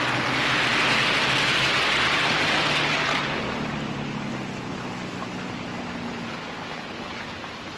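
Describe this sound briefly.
Rushing road and wind noise from a Tesla Model Y driving on a wet, muddy dirt road: tyre noise on slush and gravel mixed with wind buffeting the microphone.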